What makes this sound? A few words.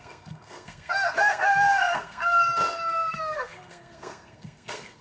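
rooster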